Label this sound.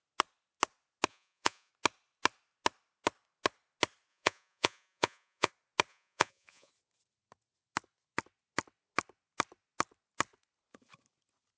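knife batoning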